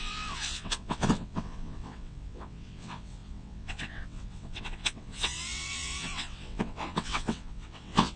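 Small electric screwdriver's motor whining in two short runs, one ending about half a second in and another around five and a half seconds in, between scattered sharp clicks and taps of small parts being handled.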